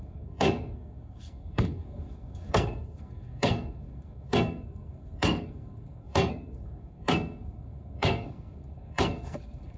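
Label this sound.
mallet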